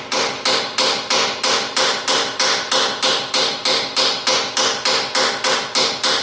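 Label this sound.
hammer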